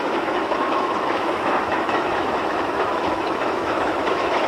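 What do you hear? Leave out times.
A long train of narrow-gauge wagons rolling downhill, with a steady rattling clatter of wheels on the rails.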